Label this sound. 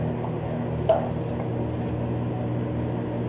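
kitchenware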